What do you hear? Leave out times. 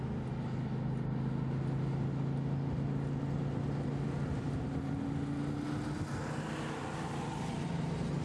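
Car engine heard from inside the cabin, pulling hard at speed.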